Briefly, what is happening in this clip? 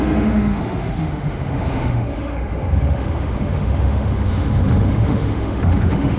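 Diesel engines of garbage trucks, a Peterbilt 520 automated side-loader and a Mack LE rear-loader, running and revving up and down as they move along the street.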